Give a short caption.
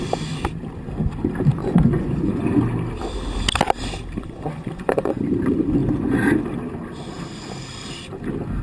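Scuba diver breathing through a regulator underwater.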